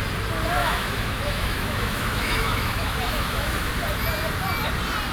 新勢公園, Pingzhen Dist., Taoyuan City - in the Park
in the Park, Old man, Traffic sound